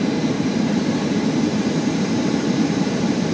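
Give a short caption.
Cabin noise inside a Boeing 737 on final approach: the steady rush of airflow and the jet engines at approach power.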